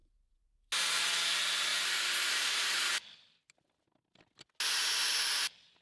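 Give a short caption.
Corded angle grinder cutting a clamped steel bar, in two loud spells.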